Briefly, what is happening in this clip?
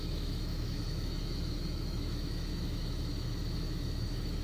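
Diesel motorhome engine running at idle, with a steady air hiss and a high whine from the air-pressure-driven venturi vacuum generator, which is making vacuum.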